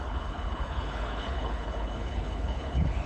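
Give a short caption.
A Class 66 diesel locomotive approaches with a train.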